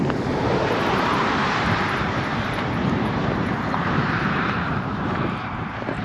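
Rushing noise of a passing engine-driven vehicle, swelling at the start and fading after about five seconds.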